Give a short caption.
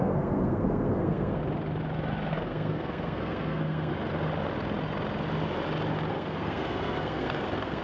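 AH-64 Apache attack helicopters flying, a steady din of main rotor and twin turboshaft engines, with a strong low hum.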